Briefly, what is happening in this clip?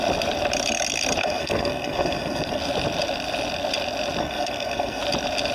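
Mountain bike rolling along a gravel dirt track, heard through a camera fixed to the bike.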